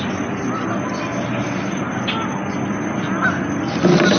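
Insects trilling steadily in a high, even, pulsing line, with a single short sharp knock about four seconds in.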